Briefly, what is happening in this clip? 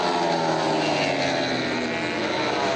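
MotoGP racing motorcycles' four-cylinder engines at high revs as the bikes pass at speed. Their pitch rises through the gears and sweeps down as they go by and brake.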